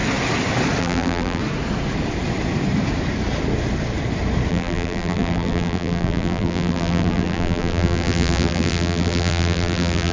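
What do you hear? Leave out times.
A vehicle driving slowly through floodwater flowing over a low-level bridge: water rushing and splashing against the tyres and body, with the engine's low hum underneath and some wind on the microphone.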